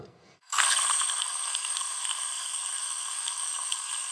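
Stand mixer running as it beats butter. It starts suddenly under a second in and runs steadily as a thin, hissy whine with a high steady tone and no low end, the sound garbled by a fault in the recording's audio.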